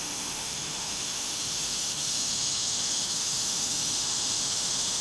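A steady, high-pitched chorus of insects trilling in rapid pulses, fading in at the start.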